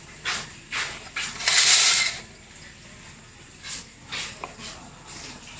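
Kitchen knife cutting through a block of freshly pressed tofu, each stroke ending in a soft tap on the wooden board beneath, several strokes about half a second apart. About two seconds in there is a louder burst of noise, under a second long.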